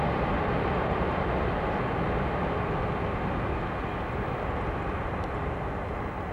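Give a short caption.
Jet noise from a Boeing 747-400's four General Electric CF6-80C2 turbofans on landing approach, fading slowly as the aircraft moves away after passing overhead, the high hiss dying off first.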